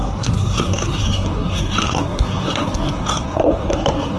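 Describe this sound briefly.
Biting and chewing broken pieces of fired clay diya lamps: a string of sharp, irregular crunches.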